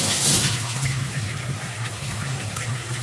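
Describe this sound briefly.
Tap water running into a stainless steel sink and splashing over a baby chimpanzee sitting under the stream, with uneven surges of splashing.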